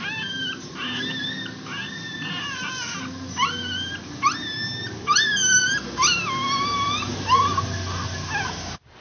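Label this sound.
puppy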